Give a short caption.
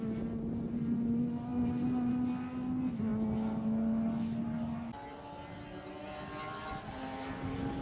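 Race car engines running at high revs around a circuit. The note holds steady between several sudden drops and downward bends in pitch.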